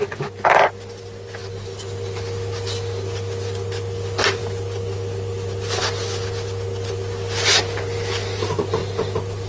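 Steady low hum with a fainter steady tone above it, under light handling sounds: a short knock about half a second in, a sharp click midway, and a brief rustle near the end.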